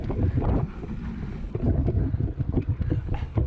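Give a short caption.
Mountain bike being ridden along a dirt singletrack: wind buffeting the camera microphone over a low rumble of tyres on the dirt, with frequent rattling and clatter from the bike over bumps.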